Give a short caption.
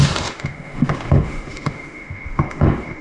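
Knife chopping salad vegetables on a cutting board.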